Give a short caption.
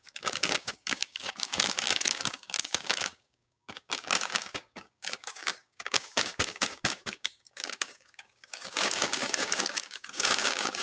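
Plastic-foil potato-chip bag crinkled and rustled close to the microphone: loud, irregular crackling in bursts broken by short pauses.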